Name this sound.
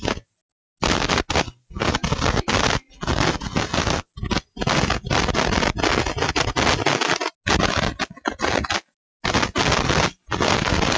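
audio noise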